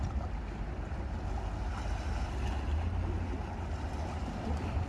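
Small sea waves washing against shoreline rocks, under a steady low rumble of wind on the microphone.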